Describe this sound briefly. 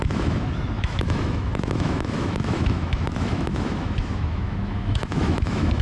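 Aerial fireworks shells bursting.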